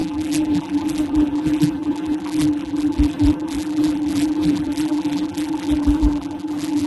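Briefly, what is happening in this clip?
A steady, unchanging single-pitch hum runs throughout. Over it, a small paint roller crackles and swishes back and forth as it lays wet grey primer onto a boat's cabin roof.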